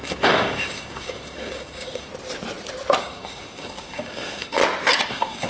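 Rubber steering-rack boot being pried with a screwdriver and worked off the tie rod: scraping and rubbing of rubber on metal, then several sharp clicks and a short ringing metallic clink near the end.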